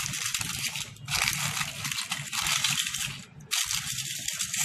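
Crinkling and rustling of red fluted candy cups as chocolates in them are pressed and shifted into a small cardboard box. It comes in three stretches with two brief pauses.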